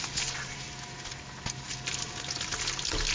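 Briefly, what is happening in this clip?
Wet gym chalk being crushed and squeezed by gloved hands in a bowl of water: crumbling, squelching and splashing, with sharp cracks as pieces break off.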